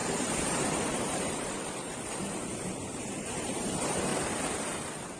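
Small sea waves washing up the beach at the shoreline, the surf swelling twice.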